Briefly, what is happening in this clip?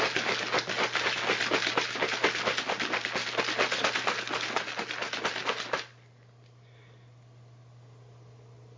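Plastic shaker bottle of protein shake shaken hard to mix the powder into water: a fast, continuous rattle in three bouts with two short pauses.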